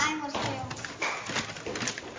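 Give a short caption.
Children's voices and crinkling of paper bags.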